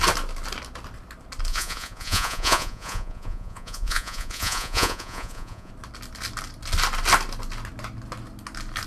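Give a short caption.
Foil trading-card pack wrappers crinkling and being torn open while cards are handled: a string of irregular crinkly rustles.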